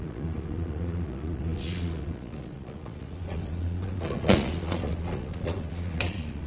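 Hands knocking and rattling against aluminium pipe cladding and foil-wrapped insulation: a handful of sharp clicks and knocks, the loudest about four seconds in, over a steady low machinery hum.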